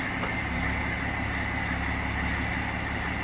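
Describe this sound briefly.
Caterpillar C12 turbo diesel engine of a crane truck idling steadily, with a steady high whine over the low engine note.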